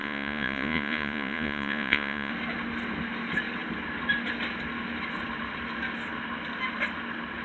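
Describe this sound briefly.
Diesel engine of a John Deere tractor running steadily as it pulls a seed drill.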